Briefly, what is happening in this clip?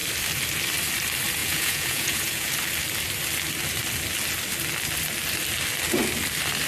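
Beef and bell-pepper kebab skewers sizzling steadily on a hot ridged grill pan.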